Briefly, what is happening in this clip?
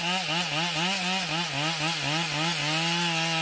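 Husqvarna 572XP two-stroke chainsaw with a 28-inch bar and ripping chain running at full throttle, buried in a log and ripping lengthwise along the grain.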